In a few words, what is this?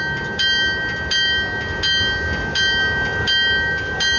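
diesel locomotive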